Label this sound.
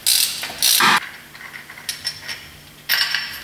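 power ratchet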